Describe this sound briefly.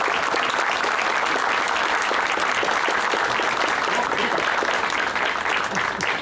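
Audience applauding.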